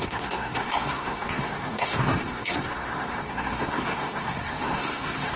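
Butter melting in a frying pan with a faint, steady sizzle. A few sharp clicks sound in the first half.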